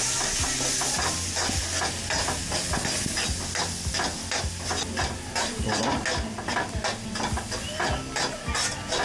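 A metal spoon stirring and scraping fried onions and spice powder around a metal kadai, with many quick clinks against the pan over a steady sizzle: the onion-masala base for a chicken curry frying.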